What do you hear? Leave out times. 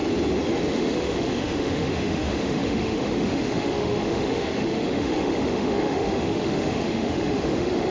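A freight train of empty flat wagons rolling past close by at speed, the wagons clattering and rumbling over the rails.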